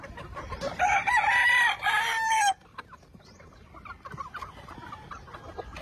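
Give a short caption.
A flock of gamefowl roosters clucking.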